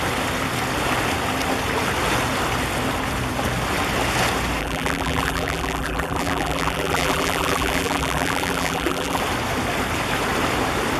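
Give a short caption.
Steady wash of wind and harbour water, with a faint low steady hum as a large container ship passes.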